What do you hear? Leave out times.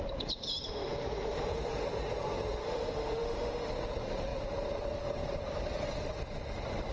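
Electric go-kart motor whining steadily while it drives, its pitch dipping and rising with speed, over a heavy rumble of tyres on concrete and wind on the onboard camera.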